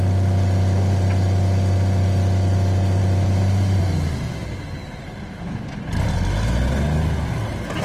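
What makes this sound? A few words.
garbage truck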